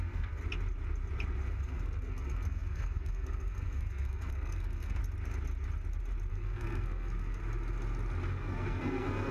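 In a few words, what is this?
car engine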